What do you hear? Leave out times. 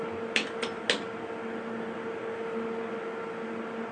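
Front-panel keys of an HP 8510B network analyzer display unit clicking as they are pressed, about ten clicks, mostly in quick pairs. Under them the running instrument gives a steady hum.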